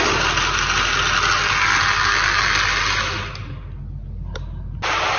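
Small electric motor of a cardboard model train whirring as the train runs along cardboard track. The whir drops away sharply about three seconds in and comes back about a second and a half later.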